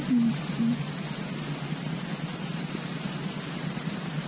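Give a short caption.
Steady high-pitched drone of insects, with a low steady hum beneath it.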